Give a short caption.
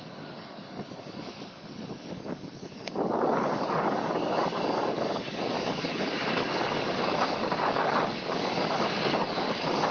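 Jet airliner engines, heard from beside the runway.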